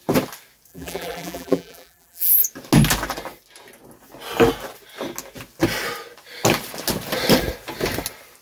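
Irregular knocks and crunches of stones on loose rock rubble. About three seconds in there is one heavy, deep thud, the loudest sound, as dust puffs up at the foot of the rock face.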